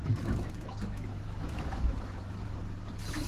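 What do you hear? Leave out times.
Fishing boat's motor idling with a steady low hum, with a few short knocks and clicks on the boat.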